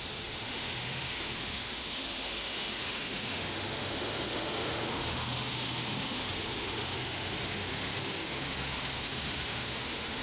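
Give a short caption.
Steady noise of road traffic passing.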